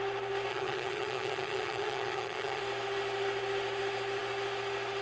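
Cuisinart freezer-bowl ice cream maker's electric motor running with a steady, even hum as it churns a batch of vanilla ice cream that has reached soft-serve thickness.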